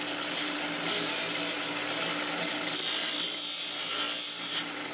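Delta 6-inch bench grinder running with a steady motor hum while the cut end of a PVC pipe is held against the spinning wheel and wire brush to smooth it, giving a rough scraping over the hum. The scraping eases briefly a little past halfway, then picks up again.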